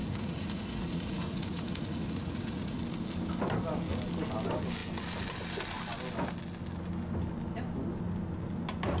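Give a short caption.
Food sizzling steadily on a steel flat-top griddle, with scattered sharp clicks and scrapes of metal tongs against the griddle and wire rack.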